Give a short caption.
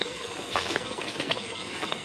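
Night chorus of frogs and crickets calling steadily in a field, with light rustles and clicks of footsteps through grass.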